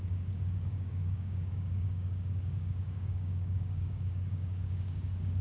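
A steady low rumble, unchanging throughout.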